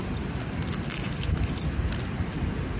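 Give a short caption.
Shell of a hard-boiled egg being cracked and peeled by hand: scattered small crackling clicks as pieces break off and drop onto a tray, over a steady low background rumble.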